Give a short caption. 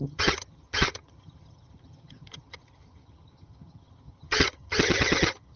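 Electric water-bead blaster fired empty.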